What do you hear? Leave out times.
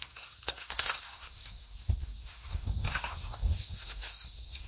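Outdoor waterside ambience.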